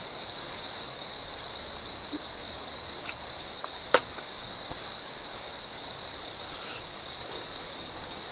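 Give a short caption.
Crickets singing in one steady, high-pitched drone.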